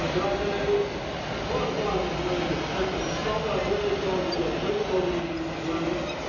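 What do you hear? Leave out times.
People talking indistinctly in the background over a steady rushing noise.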